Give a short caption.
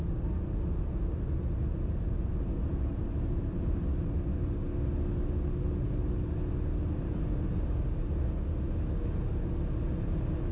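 BMW 530d xDrive Touring's 3.0-litre straight-six diesel, with M Performance Power Kit, heard from inside the cabin under full acceleration.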